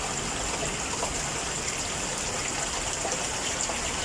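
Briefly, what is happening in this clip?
Outdoor nature ambience.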